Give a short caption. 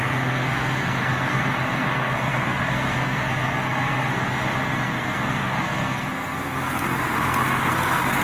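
Claas Lexion 410 combine harvester working through a barley crop.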